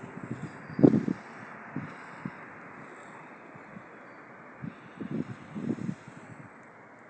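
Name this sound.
wind noise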